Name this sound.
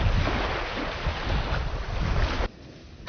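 waves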